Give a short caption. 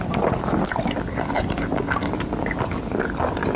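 Close-miked wet chewing of a mouthful of mixed rice, with dense clicking and smacking mouth sounds throughout.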